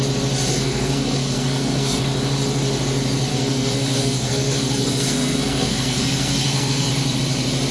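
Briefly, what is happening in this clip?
Commercial riding mower's engine running steadily under load while mowing, a constant low drone with some mechanical rattle.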